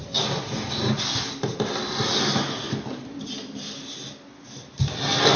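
A sheet of origami paper rustling and rubbing against the tabletop as hands fold it in half into a triangle, lining up the corners and pressing along the fold. There is a short lull just before a sharper rustle about five seconds in.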